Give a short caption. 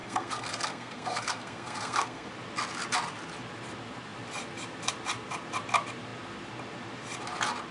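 Small hand reamer scraping and twisting in drilled holes in a plywood engine box, deburring the hole edges. Short, irregular scrapes come and go over a steady room hum.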